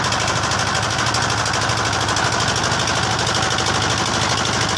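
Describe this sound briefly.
Engine of a wooden motorized river boat running steadily, with a fast, even knocking beat.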